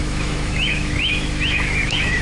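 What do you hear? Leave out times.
Small birds chirping, with short twittering calls scattered throughout, over a steady low hum.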